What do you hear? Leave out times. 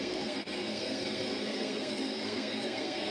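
Hand hammer striking red-hot steel stock on an anvil, in clusters of quick blows with pauses between, over a steady rushing roar from the lit forge.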